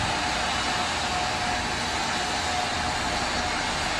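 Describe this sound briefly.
Steady, unchanging rumble and rushing noise, with a faint constant hum.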